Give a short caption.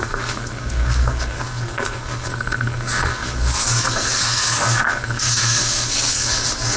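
Handling noise as the camera is moved around: scattered rustling, scraping and soft clicks.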